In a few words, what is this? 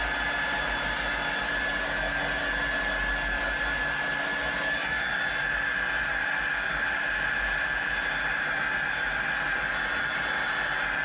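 electric motor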